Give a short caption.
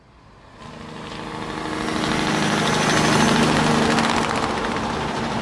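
Large truck driving, its engine hum and road noise with loosely fastened straps rattling and flapping.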